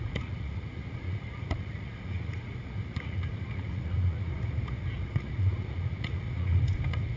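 Wind rumbling on the microphone in low, uneven gusts, with a few faint sharp knocks from volleyball hits during a beach volleyball rally.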